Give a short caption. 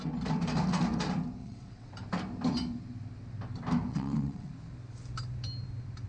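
Metal clanks and clinks from working the hitch of a steel implement tongue and its jack at the rear of a tractor.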